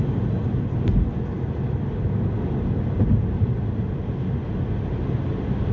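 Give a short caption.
Steady road and engine rumble inside a car cruising at motorway speed. A regular ticking.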